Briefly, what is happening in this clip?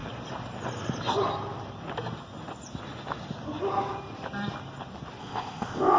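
Sheep bleating.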